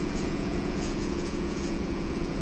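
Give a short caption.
Inside a moving Ikarus E94.53 intercity bus: the diesel engine drones steadily under constant road rumble.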